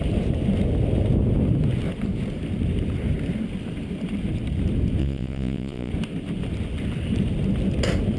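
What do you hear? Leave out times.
Dog sled runners sliding over a packed snow trail, a steady rough scraping rumble picked up by a sled-mounted action camera.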